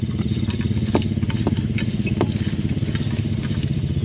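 A brass trough valve is being screwed by hand onto a steel gooseneck pipe: scattered small metallic clicks and taps over a steady low mechanical hum.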